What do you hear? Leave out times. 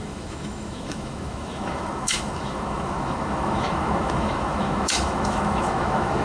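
A person quietly chewing a mouthful of burger on a pretzel roll, with four short, sharp clicks spread through the chewing.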